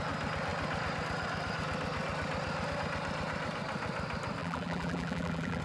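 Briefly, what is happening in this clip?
Kubota walking tractor's single-cylinder diesel engine running steadily under load as it pulls a tiller through wet paddy mud.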